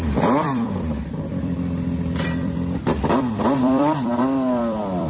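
Legend car's Yamaha four-cylinder motorcycle engine idling and being blipped: a quick rev just after the start, then a longer run of several revs rising and falling about two and a half seconds in, which drops back to a steady idle near the end.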